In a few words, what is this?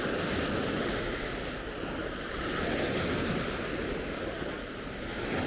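sea waves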